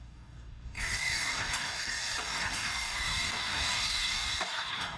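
Pump saver antifreeze hissing as it is sprayed from an aerosol can through a pressure washer pump and out of the wand, starting about half a second in and tailing off near the end. The pull-start cord is worked alongside, with light mechanical ratcheting clicks.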